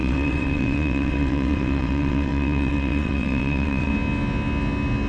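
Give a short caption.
Airbus A320-200 jet engines and airflow heard inside the passenger cabin in flight: a loud, steady drone with a few constant whining tones.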